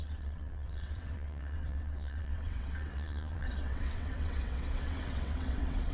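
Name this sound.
freight train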